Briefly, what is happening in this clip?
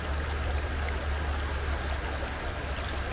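Stream water flowing: a steady, even rush with a low rumble underneath.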